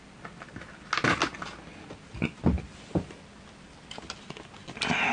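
A RAM kit's retail packaging being opened by hand: a quick cluster of sharp clicks and snaps about a second in, a few more single clicks a little later, then a brief rustle near the end.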